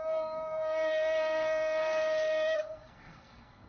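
A man's voice holding one long, loud, high note at a steady pitch, which breaks off about three seconds in.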